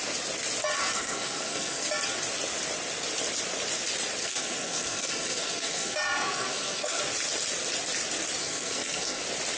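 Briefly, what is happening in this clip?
Steady rain falling: an even hiss with the sharp ticks of individual drops striking wet leaves and surfaces.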